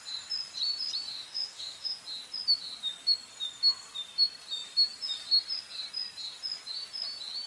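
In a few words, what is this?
bird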